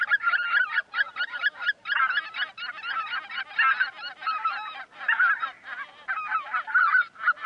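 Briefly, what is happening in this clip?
A flock of greylag geese honking, many calls overlapping.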